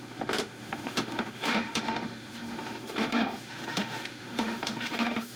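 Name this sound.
sewer camera reel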